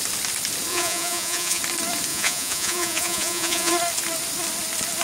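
A flying insect buzzing close by for about four seconds, a steady hum that swells and fades again, over the soft crackling and popping of a smouldering campfire's embers.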